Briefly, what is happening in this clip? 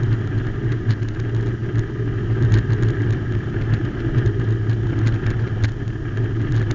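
Wind rush on a handlebar-mounted camera's microphone and tyre noise from a drop-bar bicycle descending a forest road at speed, with a steady low drone and frequent short clicks and rattles over bumps.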